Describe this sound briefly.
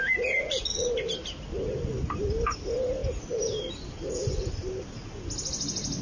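Wild birdsong.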